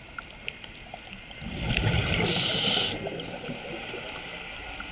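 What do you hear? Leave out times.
A scuba diver's breathing through the regulator, heard underwater.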